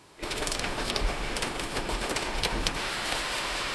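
Steady rain, a dense patter of drops, starting abruptly after a brief silence about half a second in.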